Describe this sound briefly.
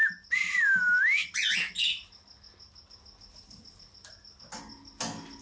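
A person whistling a wavering, warbling call in three short phrases, the feeding whistle that tells the guinea pigs food is coming. A few brief higher chirps follow just after.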